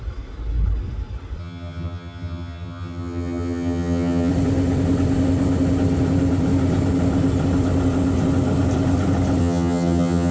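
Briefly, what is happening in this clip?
Transnet diesel-electric locomotive engine running close by with a steady, deep drone.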